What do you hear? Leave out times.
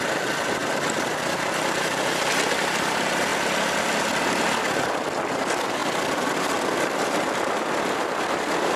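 Honda Super Cub 110 motorbike ridden with an action camera's built-in microphone exposed to the wind.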